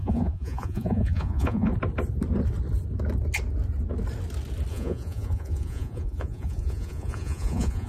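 A horse chewing treats, a run of irregular crunches, with one sharp click about three and a half seconds in.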